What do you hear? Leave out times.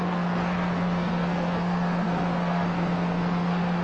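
Kawasaki SX-R 1500 stand-up jet ski's four-stroke engine running at a steady cruising speed over a constant rush of noise.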